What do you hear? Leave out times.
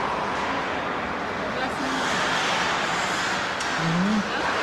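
Ice hockey play: players shouting and calling to each other, skates and sticks scraping on the ice, and repeated thuds and knocks from the puck and bodies hitting the boards.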